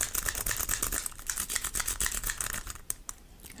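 A sawtooth rake worked rapidly in the keyway of a 14-pin dimple-key padlock, metal clicking and rattling against the pins about ten times a second. The raking stops about three seconds in as the lock gives way and opens.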